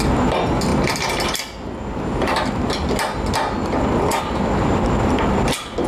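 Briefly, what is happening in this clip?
Metallic clicking and clanking of a wrench working the bolts that fasten a caster wheel to a steel router-table stand, in a cramped spot, with several short pauses.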